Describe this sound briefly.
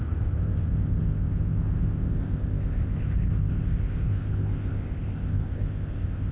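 Steady low engine rumble, with faint voices over it.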